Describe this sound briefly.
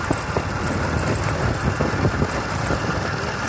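Motorcycle riding along a rough dirt track: wind buffeting the microphone over the running engine, with occasional knocks from bumps in the track.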